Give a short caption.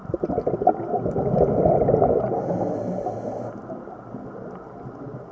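Scuba diver breathing through a regulator underwater.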